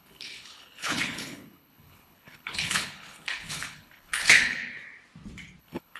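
A run of about six scrapes and knocks, the loudest about four seconds in, with a short squeak.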